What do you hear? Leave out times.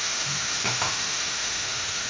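Sliced peppers, onions and scallions sizzling in hot oil and sauce in a non-stick wok, stirred and turned with a silicone spatula.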